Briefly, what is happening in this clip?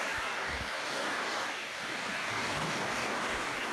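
Small waves washing up on a sandy beach.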